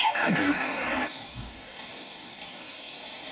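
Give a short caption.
Kenwood TS-590SG transceiver on upper sideband, heard through its extension loudspeaker as the tuning knob is turned.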